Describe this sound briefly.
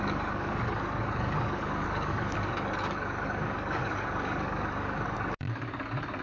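Swaraj 855 tractor's three-cylinder diesel engine running steadily, heard close up from on the tractor as it works a ploughed field.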